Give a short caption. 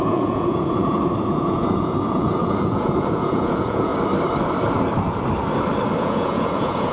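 A small model turbojet engine, feeding the welded turbine housing of a homemade turboshaft, running after a hot restart.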